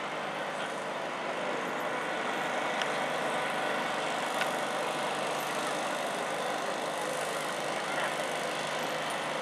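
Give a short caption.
Small engines idling steadily under a background of crowd chatter.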